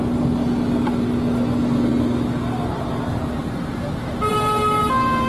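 Small diesel shunting locomotive running with a steady engine hum, then a railway horn sounds near the end in two notes, about three-quarters of a second each.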